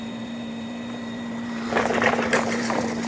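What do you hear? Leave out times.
Westinghouse Mobilaire 7000 BTU window air conditioner running, its compressor and fan giving a steady hum, heard from several feet back, where it is fairly quiet.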